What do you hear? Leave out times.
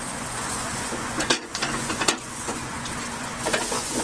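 Bungeoppang (fish-shaped bread) batter sizzling steadily in hot iron molds.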